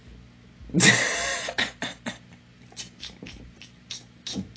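A man's single short, harsh cough, about a second in. Faint sharp clicks follow, a few a second and irregular.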